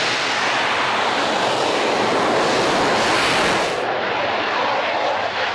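JAS-39 Gripen fighter's single Volvo RM12 turbofan in afterburner on the takeoff roll and climb-out: a loud, steady jet roar. About three and a half seconds in, the hiss at the very top cuts off abruptly while the roar carries on.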